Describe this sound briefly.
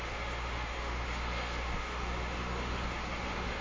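Can-Am Spyder three-wheeler's engine running steadily while cruising at a low, even road speed, with a constant rush of wind and road noise.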